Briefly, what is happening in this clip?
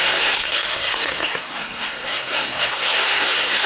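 Fireworks on a castillo tower going off.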